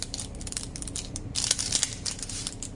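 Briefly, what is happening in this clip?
Parchment paper baking cup being folded and creased by hand: crinkling and rustling in short spells with brief pauses.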